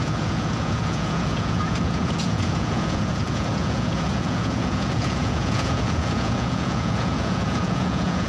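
Tisha Platinum bus on the move: a steady low engine drone mixed with road noise, and a faint steady whine above it.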